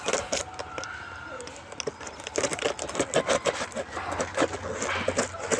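Packing tape being picked at and torn open along the seam of a cardboard parcel box: a run of crackling scratches and ticks, sparse at first and thick from about halfway in.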